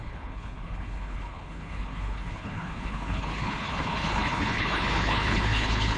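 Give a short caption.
Czech Railways diesel railcar passing.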